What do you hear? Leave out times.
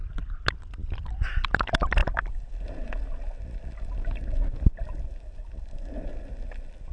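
Water gurgling and sloshing around an underwater camera, over a steady low rumble with scattered small clicks.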